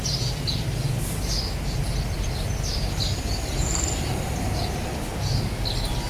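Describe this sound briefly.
Outdoor background: a steady low rumble with many short, high bird chirps scattered through it.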